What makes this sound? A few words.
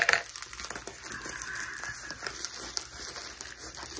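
envelope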